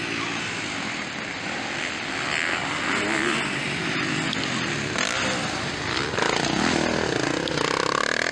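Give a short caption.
Motocross dirt bike engines revving up and down again and again as the bikes race, jump and corner on the track.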